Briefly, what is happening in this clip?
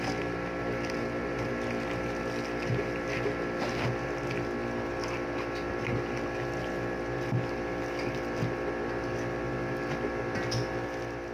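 Steady hum with several tones, with a few soft clicks and squishes from a ground-pork, onion and carrot filling being mixed in a bowl.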